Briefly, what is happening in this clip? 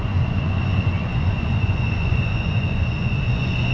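Freight train rolling past: a steady heavy rumble of wheels on the rails.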